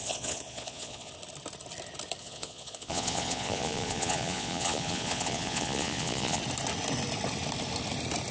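Radio-controlled rock crawler's electric motor and gears whining as it tows a wagon loaded with two children, with its tyres and the wagon's wheels rolling and crackling over rough asphalt. The rolling noise grows fuller about three seconds in.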